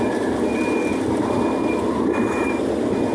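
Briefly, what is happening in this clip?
Tow truck's warning beeper sounding a steady, evenly spaced series of short high beeps over a low engine hum. Vehicles pass on the road several times.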